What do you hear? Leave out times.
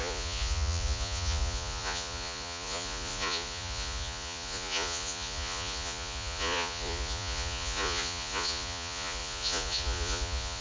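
Batter-coated potato slices shallow-frying in hot oil in a nonstick kadhai: a steady sizzle with frequent crackling pops.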